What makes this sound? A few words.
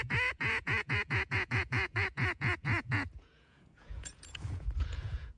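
duck call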